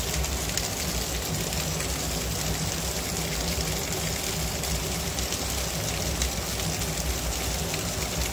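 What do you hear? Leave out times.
Small waterfall splashing steadily as two thin streams of water fall onto wet rocks.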